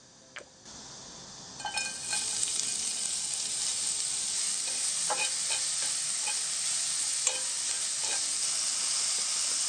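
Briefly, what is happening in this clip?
Julienned carrots stir-frying in hot oil in a nonstick pan over medium heat: a steady loud sizzle with frequent light knocks and scrapes as they are stirred.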